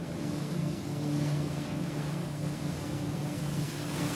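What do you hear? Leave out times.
Produced airship ambience: a steady low rumbling drone with wind rushing over it, swelling into three gusts.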